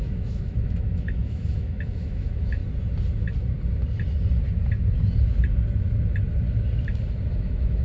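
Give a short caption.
Steady low road and tyre rumble inside the cabin of a moving 2023 Tesla electric car.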